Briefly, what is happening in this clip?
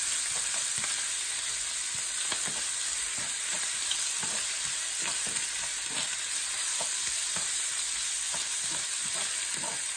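Sliced ham sizzling in oil in a frying pan, stirred and pushed around with a spatula, with a steady hiss and many small pops and clicks.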